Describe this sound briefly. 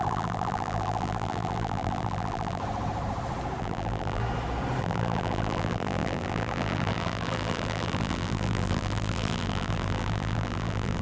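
Road traffic: a coach and cars driving past with their engines running.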